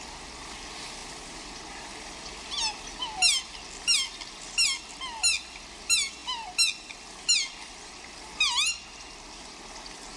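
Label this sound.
swan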